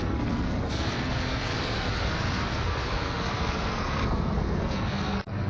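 Heavy wind rushing and buffeting over the microphone on a Honda sport motorcycle ridden at high speed, with the engine faintly underneath. A sudden cut about five and a half seconds in brings a lower, steady engine note.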